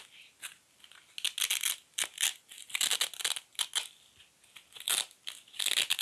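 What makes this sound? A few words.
velcro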